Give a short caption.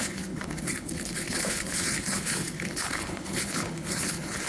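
Bubble wrap and plastic film crinkling and crackling in irregular sharp crackles as a box cutter slits open the wrapping of a parcel.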